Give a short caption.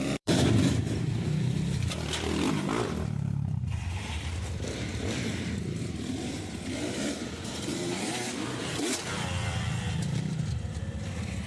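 Motocross bike engines, a smoking two-stroke Honda among them, revving repeatedly with the pitch sweeping up and down.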